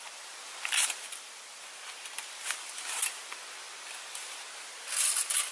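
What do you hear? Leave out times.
Bushbox XL folding steel stove being unfolded and its panels fitted together. A few sharp metal clicks come first.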